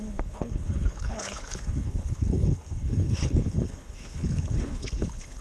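Rumbling wind and handling noise on a body-worn camera microphone over shallow creek water, with small irregular knocks and splashes as a minnow trap is worked into the current. A short bit of voice comes through under half a second in.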